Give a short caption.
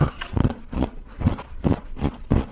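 Thin, hollow ice cubes crunching and cracking as they are bitten and chewed: many sharp crunches in quick succession.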